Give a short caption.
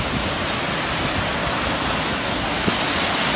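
Ocean surf breaking on a sandy beach, a steady wash.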